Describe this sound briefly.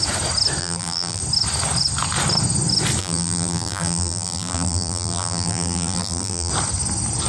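Footsteps crunching through leaf litter on a woodland trail, over a steady high insect chorus.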